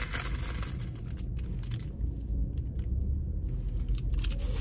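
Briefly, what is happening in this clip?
Thin plastic film wrapper of a triangle kimbap crinkling as it is pulled off by hand.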